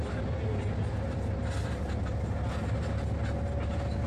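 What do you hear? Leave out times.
Inside a Lorena bus cruising at highway speed: a steady engine drone and road rumble.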